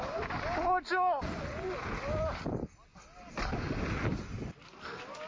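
Wind rushing over the camera microphone and knobby tyres rolling on dirt as a mountain bike rides down a trail, in two loud stretches with quieter gaps between. Short shouts with no clear words come over it, the loudest about half a second in.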